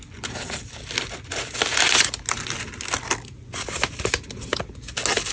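Clear plastic packaging crinkling and rustling as it is handled, in irregular crackles, loudest about two seconds in.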